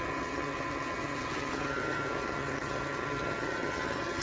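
A Newcomb tube amplifier, turned up high with no signal, hums steadily over a hiss; the owner thinks a tube is a likely cause of the hum. A sharp click comes near the end.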